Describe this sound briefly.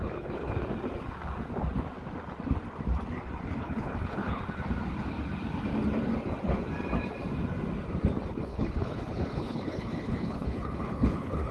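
Low-floor city trams passing close on street track, their wheels rumbling and clattering over rail joints and points.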